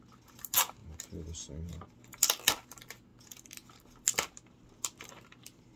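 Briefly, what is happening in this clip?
Plastic food-kit packaging crinkling and crackling in irregular bursts as it is handled and pulled open.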